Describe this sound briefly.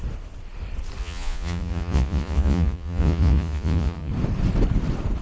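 Strong wind buffeting the microphone on an exposed summit.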